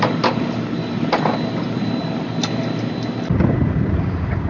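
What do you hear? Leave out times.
Irregular metallic clunks, clicks and knocks as sheet-metal body panels on a Honda Odyssey minivan are handled and test-fitted, over a steady low hum.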